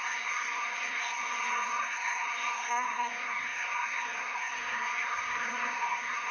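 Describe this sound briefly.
Simplex fire alarm horns sounding continuously in a system horn test: a loud, steady buzzing blare that does not pulse or pause.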